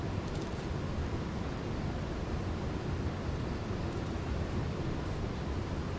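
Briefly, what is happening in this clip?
Steady rushing of river water, an even hiss-like roar without change. A few faint clicks of a small knife peeling an onion.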